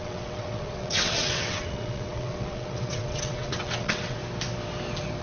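Hands handling small parts at the boat's edge: a short rasping hiss about half a second in, then a few light clicks and taps, over a steady hum.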